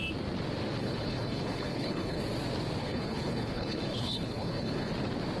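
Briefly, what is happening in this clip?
Wind rushing over the microphone of a moving motorcycle, with its engine running steadily underneath.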